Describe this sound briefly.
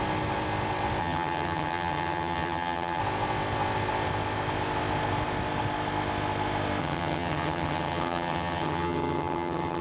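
A motor vehicle's engine running steadily at a constant pitch.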